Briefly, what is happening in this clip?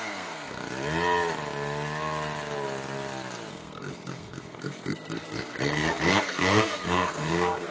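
Vintage Sears David Bradley two-stroke chainsaw (model G125) cutting a log.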